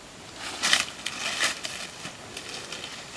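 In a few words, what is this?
dry leaves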